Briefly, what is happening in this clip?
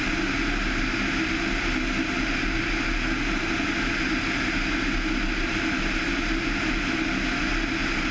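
A Van's RV-7's 200 hp Lycoming IO-360 four-cylinder engine and propeller running steadily in level flight, mixed with a rush of air over a camera mounted outside the airframe.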